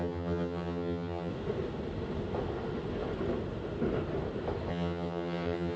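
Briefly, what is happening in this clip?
Running noise heard from inside a Seibu Ikebukuro Line electric commuter train: a steady rumble of wheels on rail.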